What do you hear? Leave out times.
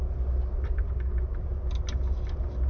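A hooked carp thrashing at the landing net.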